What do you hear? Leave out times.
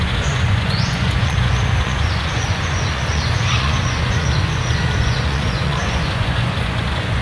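Outdoor background of steady low rumble and hiss, with a run of short, high chirps from a bird calling repeatedly.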